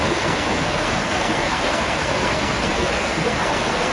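Steady rushing of a stream flowing over rocks.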